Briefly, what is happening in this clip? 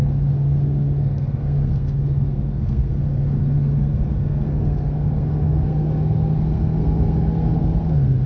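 Renault Mégane RS Trophy's turbocharged four-cylinder engine heard from inside the cabin, pulling hard at speed.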